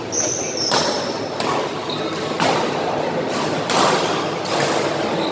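Badminton doubles rally: rackets striking the shuttlecock about five times, roughly one hit a second, with a few short high squeaks of shoes on the court.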